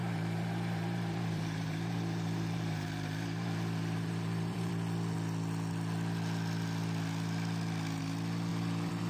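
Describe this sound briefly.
VST Shakti mini tractor's diesel engine running steadily under load as it pulls a rotavator through flooded paddy mud.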